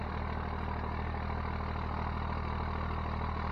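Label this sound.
truck engine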